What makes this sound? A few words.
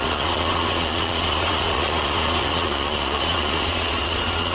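table saw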